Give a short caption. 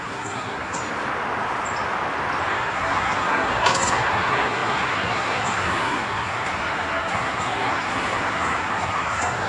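Outdoor ambience: small birds chirping in short, scattered calls over a steady rushing noise that swells and fades.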